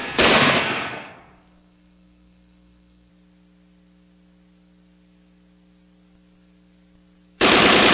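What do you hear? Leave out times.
Gunfire.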